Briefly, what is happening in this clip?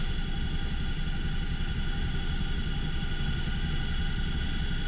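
Cockpit noise of a CH-47F Chinook tandem-rotor helicopter in flight: its two turboshaft engines and rotors make a loud, steady low rumble, with a steady whine of several high tones on top.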